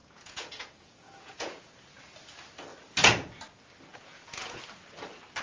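A handful of separate knocks and thumps, the loudest nearly three and a half seconds in.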